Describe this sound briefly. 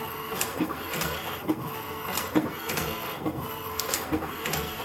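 Epson EcoTank ET-8550 inkjet printer printing with its lid open.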